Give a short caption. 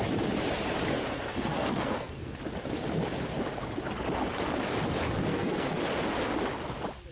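Sea waves washing onto the shore.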